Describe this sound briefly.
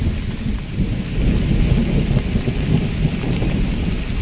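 Wind buffeting the phone's microphone outdoors.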